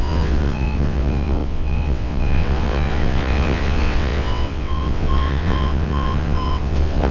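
Paragliding variometer beeping, about three short beeps a second that shift in pitch, the vario's signal that the glider is climbing in rising air. Heavy wind rushing across the microphone runs under it.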